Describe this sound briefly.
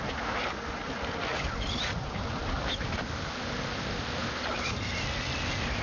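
Steady rushing noise of a loaded bicycle and trailer rolling fast down a steep road tunnel: wind on the microphone and tyre noise, with a few knocks along the way.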